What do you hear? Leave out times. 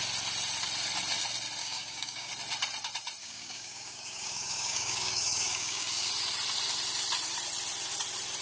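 Vanse VS780G ride-on power trowel running steadily as it is driven over wet concrete.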